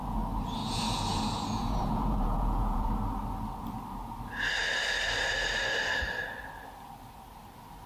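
A woman's slow, deliberate deep breath: a faint inhale about half a second in, then a longer, louder exhale from about four and a half seconds in that lasts about two seconds.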